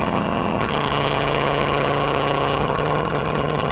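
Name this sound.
subwoofer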